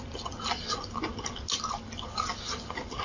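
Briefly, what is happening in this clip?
Close-miked mouth sounds of a person eating yam fufu and egusi soup by hand: wet chewing with many small lip smacks and clicks.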